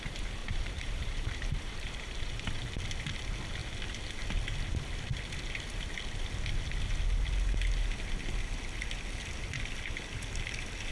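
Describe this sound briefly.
Underwater ambience picked up by a submerged camera.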